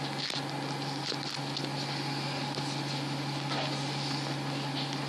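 Steady drone of a coach's engine and cabin heard from a passenger seat while riding, with a few short knocks and rattles about half a second and one and a half seconds in.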